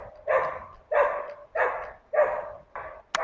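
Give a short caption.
A dog barking at a person.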